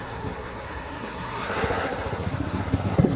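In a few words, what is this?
motorcycle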